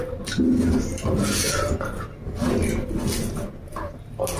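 Eating sounds: wet chewing and lip smacks, and a hand squishing and mixing rice with oily curry on a steel plate, in short irregular bursts.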